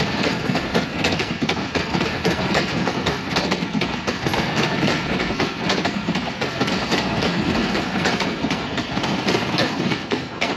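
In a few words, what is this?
train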